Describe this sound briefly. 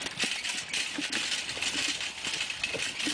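Steel-mesh garden wagon loaded with empty plastic buckets, rattling and clattering without a break as it is pulled over frozen, bumpy ground.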